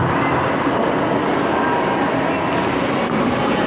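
Steady ice-rink noise: skate blades scraping and gliding on the ice, with a brief low thump just after the start.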